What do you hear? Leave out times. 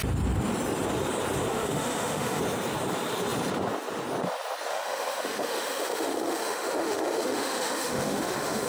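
A sharp knock on steel.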